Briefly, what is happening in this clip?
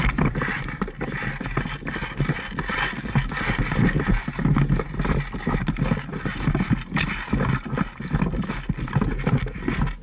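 Footsteps crunching and rustling through dry grass, twigs and brush, with clothing and gear brushing close to the camera.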